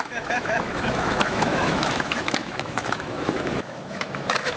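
Skateboard wheels rolling on concrete, with several sharp clacks of the board popping and landing during flatground tricks, over the voices of an onlooking crowd.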